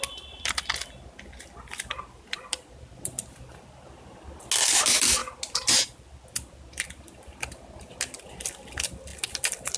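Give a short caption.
Cellophane wrapping paper crinkling and crackling as it is folded and wrapped by hand, in many short sharp crackles.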